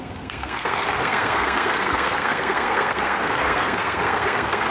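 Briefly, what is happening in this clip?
Crowd applauding.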